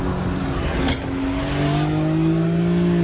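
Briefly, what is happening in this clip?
Infiniti G37 sedan's 3.7-litre VQ V6 with a muffler delete, heard from inside the cabin, pulling hard under acceleration.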